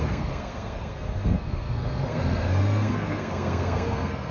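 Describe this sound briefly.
Sinotruk HOWO 420 hp tractor unit's six-cylinder diesel engine pulling away, its pitch rising and falling with the throttle.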